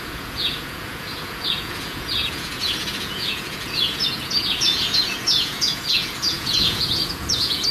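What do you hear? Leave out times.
Small songbirds chirping and singing.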